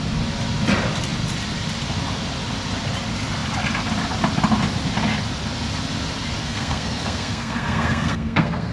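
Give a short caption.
Heavy demolition machinery running steadily, with repeated irregular crashes and clatter of rubble as the building is torn down.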